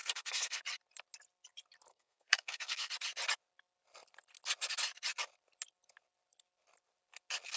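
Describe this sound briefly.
Chef's knife sawing through a seared duck breast and its crisp skin onto a bamboo cutting board, in a series of short slicing strokes with brief pauses between them.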